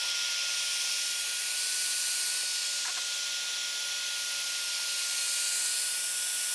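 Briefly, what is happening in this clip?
Handheld electric heat gun running: a steady rush of hot air with a faint, even motor whine, shrinking a moulded heat-shrink T-boot onto a wiring harness transition point.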